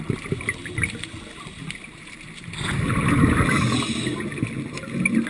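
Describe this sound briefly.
A scuba diver breathing out through a regulator underwater.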